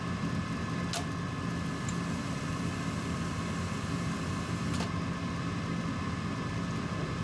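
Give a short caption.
Trane 80% gas furnace's draft inducer motor starting.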